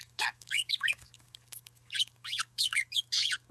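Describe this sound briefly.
Budgerigar chattering.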